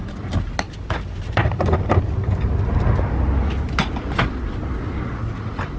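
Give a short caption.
Scattered sharp metallic clicks and clanks as a rusty steel angle iron is shifted and clamped in a bench vise and an angle grinder is set against it; the grinder is not running.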